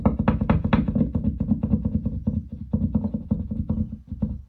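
Paint marker tip being pressed and dabbed on paper to get the brown paint flowing, a quick run of faint taps and scratches.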